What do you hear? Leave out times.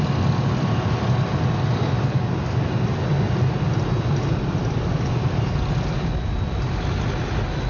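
Pratt & Whitney R-2800 radial engine of a Douglas DC-6 being started.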